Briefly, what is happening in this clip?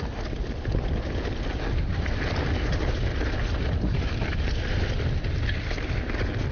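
Wind buffeting a Garmin VIRB action camera's microphone on a mountain-bike singletrack descent, with knobby tyres rolling over the dirt trail and frequent knocks as the bike rattles over bumps.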